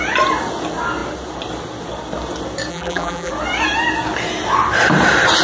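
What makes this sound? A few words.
animal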